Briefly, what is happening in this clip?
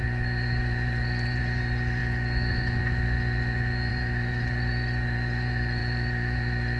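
Steady electrical hum and buzz from the nest camera's audio feed.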